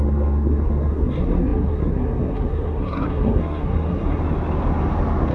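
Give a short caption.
Steady low engine and tyre drone of a car driving on an open road, heard from inside the cabin.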